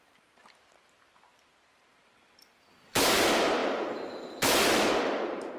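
Three shots from an AK-pattern rifle, about a second and a half apart, each followed by a long echo that fades until the next. The first comes about three seconds in, after a quiet stretch.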